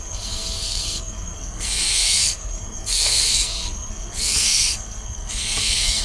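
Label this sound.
barn owl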